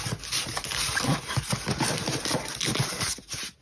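Paper envelopes being handled, shuffled and stacked on a cardboard box: paper rustling with irregular knocks and taps, dying away near the end.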